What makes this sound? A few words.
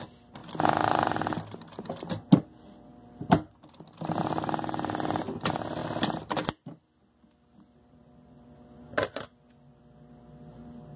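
sewing machine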